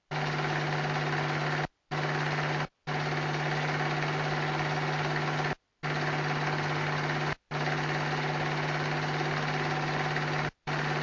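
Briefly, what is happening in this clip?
Steady mechanical whirr and hum of a film projector running, with a strong low drone.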